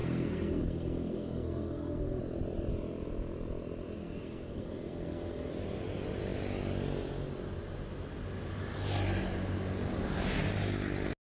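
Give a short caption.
Road traffic: vehicle engines passing one after another, each swelling and fading.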